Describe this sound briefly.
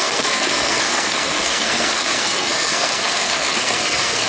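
Water running steadily through a shallow fish pond as it is drained, with small splashes from wading and a landing net.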